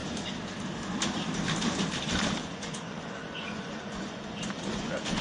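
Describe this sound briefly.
Inside the upper deck of a moving ADL Enviro 400 double-decker bus: a steady engine and road rumble with rattles and knocks from the body and fittings.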